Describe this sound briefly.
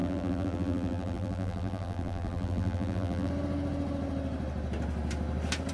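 Bulldozer's heavy diesel engine working under load.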